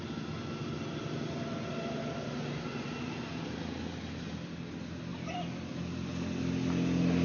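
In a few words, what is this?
engine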